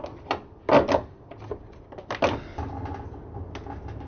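Clicks and knocks of hands and tools working the large coolant hose and its clip off the radiator, the loudest knocks about one second and two and a half seconds in. A faint steady rushing follows from about three seconds in.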